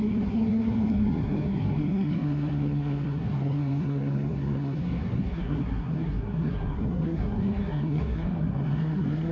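Triumph Sprint ST1050's inline three-cylinder engine running at a steady low-speed note. From about four and a half seconds in, its pitch wavers up and down for a few seconds before settling back to a steady note.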